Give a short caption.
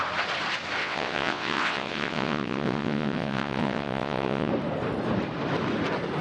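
Blue Angels F/A-18 Hornet jets flying over the air show, a loud, steady rush of jet engine noise.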